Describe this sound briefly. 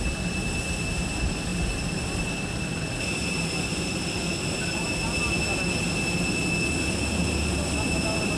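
Jet airliner's turbofan engines running as it taxis, a steady roar with whining tones.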